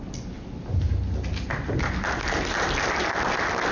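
Audience applauding, building up about two seconds in and holding steady as a dense patter of many hands clapping.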